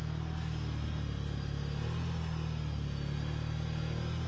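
Side-by-side UTV engine running steadily under way, a deep, even drone heard from inside the open cab, with a faint high whine rising and falling.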